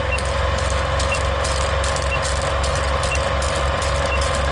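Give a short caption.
Old film projector running: rapid, even clicking of the film mechanism over a steady hum.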